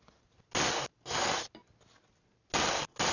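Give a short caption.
Knife edge being ground on the abrasive belt of a Work Sharp Ken Onion Edition belt sharpener running at low speed, taking a lot of steel off to regrind a damaged edge.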